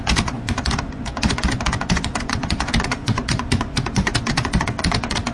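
Typing on a computer keyboard: rapid, irregular key clicks that stop abruptly just before the end.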